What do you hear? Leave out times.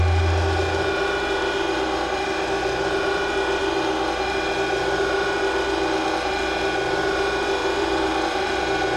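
Droning outro of an experimental no-wave track: several held tones over a fast, even mechanical clicking texture.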